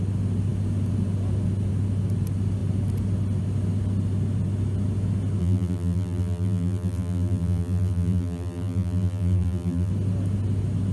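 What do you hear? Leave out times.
Cabin drone of an ATR turboprop airliner in flight: a loud, steady low hum with one constant deep tone from the propellers, described as incredibly loud. Faint high ticks sound now and then on top.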